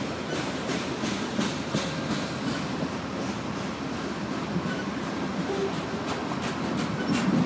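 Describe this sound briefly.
Loaded BNSF covered grain hopper cars rolling past, their steel wheels clicking over rail joints over a steady rumble.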